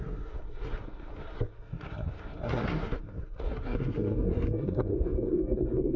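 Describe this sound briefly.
Scuba diver breathing through a regulator underwater.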